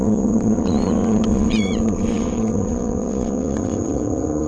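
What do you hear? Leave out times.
Steady low hum of a bow-mounted electric trolling motor running.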